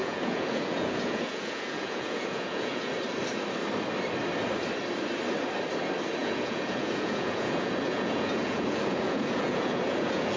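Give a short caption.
Freight train tank cars rolling past close by: the steady, loud rumble and clatter of steel wheels on the rails.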